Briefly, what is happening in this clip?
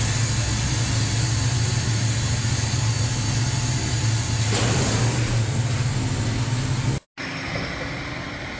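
Vehicle engines starting and running on a ferry's car deck as traffic prepares to drive off.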